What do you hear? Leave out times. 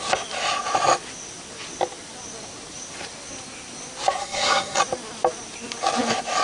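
Steel cleaver chopping onion on a wooden cutting board.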